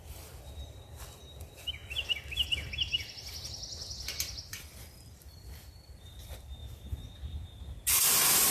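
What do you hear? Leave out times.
A metal wire panel dropped onto the stack of panels on a flatbed trailer.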